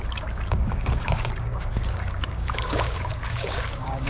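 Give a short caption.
Shallow sea water sloshing and splashing around wading legs, with scattered small clicks and a steady wind rumble on the microphone.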